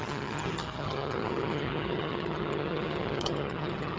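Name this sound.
engine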